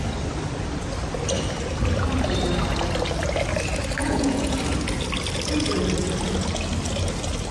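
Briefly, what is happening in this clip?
Water steadily pouring and trickling.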